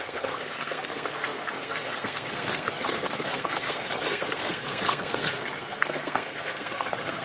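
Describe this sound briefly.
Forest ambience.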